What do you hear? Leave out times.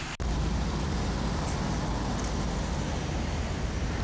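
Steady outdoor street noise of road traffic and wind.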